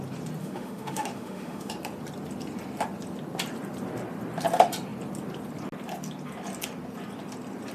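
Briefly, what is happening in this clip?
Doberman chewing a whole raw chicken: wet, smacking chewing with scattered sharp crunches and clicks as the bones break.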